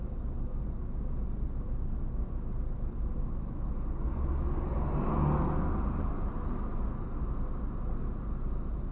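Low, steady road-traffic and engine rumble heard from inside a car's cabin while it waits in traffic, with one passing vehicle swelling and fading about halfway through.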